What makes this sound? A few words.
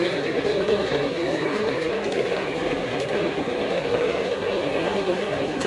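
model train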